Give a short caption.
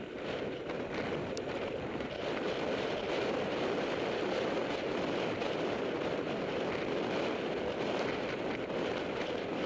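Wind rushing over the camera's microphone and the rumble of mountain bike tyres on a dusty dirt road while the bike is ridden at speed.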